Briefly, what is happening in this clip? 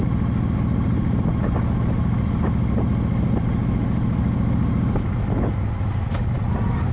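Motorcycle engine running at a steady cruising speed, a loud, even drone that holds one pitch.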